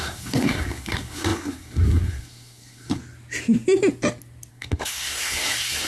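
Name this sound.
pool water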